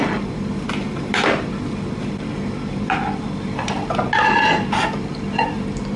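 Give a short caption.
A metal spoon scrapes cooked noodles out of a saucepan into ceramic bowls, with several sharp clinks of the spoon and pot against the bowls.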